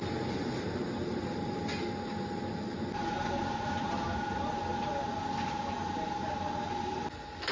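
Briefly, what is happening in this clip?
Steady rushing hum with a constant thin whine through it, like a burner or fan working.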